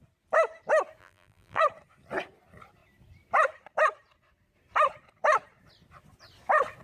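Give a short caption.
A dog barking in play, in short sharp barks, often in pairs.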